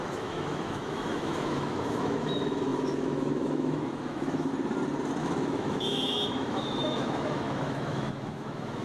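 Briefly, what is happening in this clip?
Steady road traffic noise, engines of passing vehicles running.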